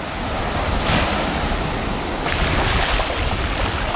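Small surf breaking and washing up a sandy beach, swelling about a second in and again near three seconds, with wind buffeting the microphone.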